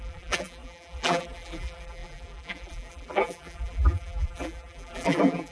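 Dry wooden planks and branches knocking and clattering as they are lifted and tossed onto a firewood pile: a few sharp separate knocks, the loudest about a second in, midway, and a double knock near the end.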